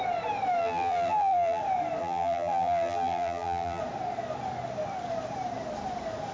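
Siren on a passing motor vehicle, sounding in quick falling sweeps at about two or three a second, fading as the vehicle moves away.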